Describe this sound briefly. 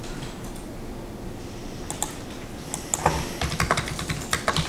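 Computer keyboard typing and mouse clicks: scattered irregular clicks.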